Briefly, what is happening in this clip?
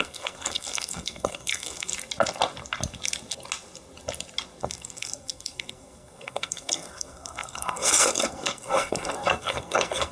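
Close-miked wet chewing and mouth sounds of a person eating steamed yellow stingray: sticky smacks and dense clicks, with a few brief louder bursts.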